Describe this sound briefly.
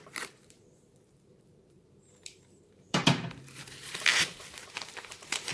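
Bubble wrap crinkling in irregular bursts as it is handled, slit with a knife and pulled open, with quiet gaps between.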